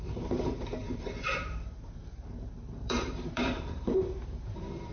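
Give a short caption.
Metal spoon stirring cooked rice in an aluminium pot: soft scraping through the rice.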